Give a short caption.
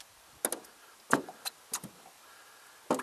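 Irregular knocks and clunks against a small fishing boat's hull and gear while a hooked fish is being fought.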